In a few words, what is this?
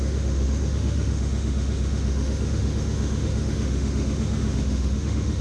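truck engine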